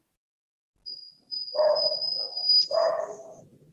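A faint high-pitched whine lasting about two and a half seconds, with two short lower cries under it: a dog whimpering.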